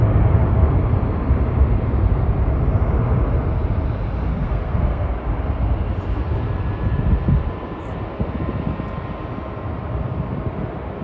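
Roar of a Boeing 777-200ER's twin Rolls-Royce Trent 892 engines at takeoff thrust, fading steadily as the jet climbs away.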